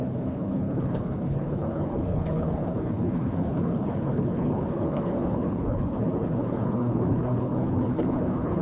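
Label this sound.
car interior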